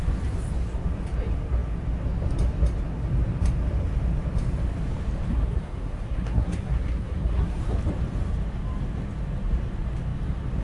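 Steady low rumble of a SEPTA Regional Rail commuter train running, heard from inside the passenger car, with a few sharp clicks and rattles.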